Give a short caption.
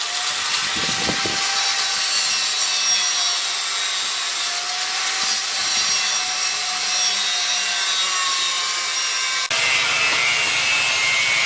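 Electric angle grinder with a cutting disc slicing through steel plate: a continuous harsh grinding hiss with a motor whine that rises and falls as the disc is loaded. The sound changes abruptly a few times where shots are cut together.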